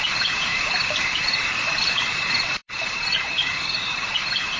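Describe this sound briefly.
Night-time cricket ambience.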